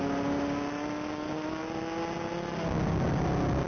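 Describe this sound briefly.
Honda CR85 two-stroke single-cylinder dirt bike engine heard from the rider's head-mounted camera.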